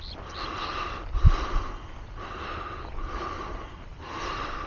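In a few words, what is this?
breathing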